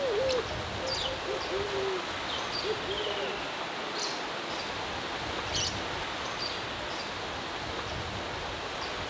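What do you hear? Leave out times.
Fischer's lovebirds giving short, shrill chirps singly here and there.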